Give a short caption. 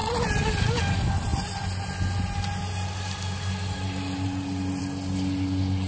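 Atomik Barbwire XL RC race boat's brushless electric motor whining as the boat runs across the water.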